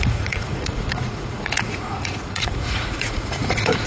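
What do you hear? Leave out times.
Small plastic clicks and handling noise as a NiCad battery is fitted back into a cordless phone handset.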